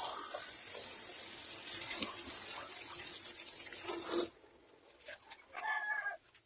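Tap water running into a stainless steel sink while a plastic cup is rinsed by hand, a steady hiss that cuts off abruptly a little past halfway when the tap is shut. A short animal call follows from outside.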